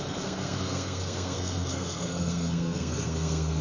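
A Canadair CL-415 water bomber flying low overhead: its turboprop engines and propellers give a steady low drone under a high turbine whine that falls slightly in pitch as it passes.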